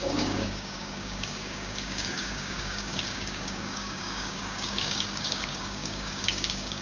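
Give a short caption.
Handheld shower running steadily, its spray spattering on a dog's wet coat and the bathtub.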